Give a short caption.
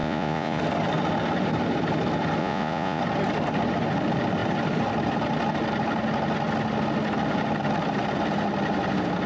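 Snowmobile engine running steadily under way across lake ice.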